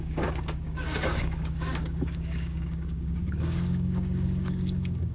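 Car engine running, heard from inside the cabin as a steady low hum; its pitch rises for about a second and a half a little past the middle, then drops back.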